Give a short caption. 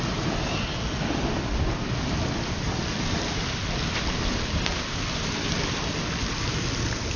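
Hot-spring geysers spouting, a steady hiss and splash of water jets falling back onto rock, like rain, under a low rumble of wind on the microphone.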